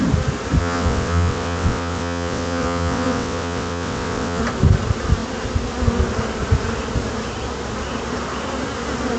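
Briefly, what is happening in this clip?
Honeybees humming at a hive entrance: a steady, faint buzz of workers fanning their wings and flying in and out.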